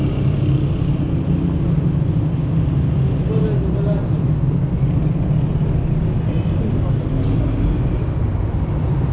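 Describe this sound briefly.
Steady city street traffic noise: a continuous low rumble of cars going by on a busy road.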